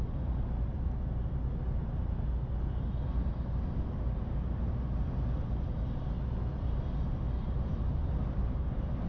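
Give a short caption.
DAF truck's diesel engine and tyre noise, a steady low rumble while driving at an even pace.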